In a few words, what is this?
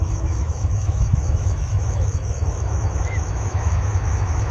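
cricket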